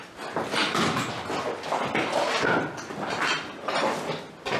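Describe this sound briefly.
Footsteps and rustling clothing and bags as people walk through a small tiled room.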